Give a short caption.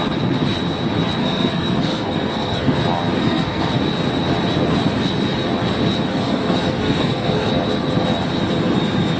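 Breguet Alizé's Rolls-Royce Dart turboprop running on the carrier catapult: a steady engine noise with a high whine.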